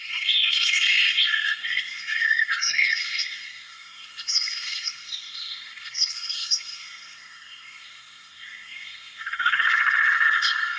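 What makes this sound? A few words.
birds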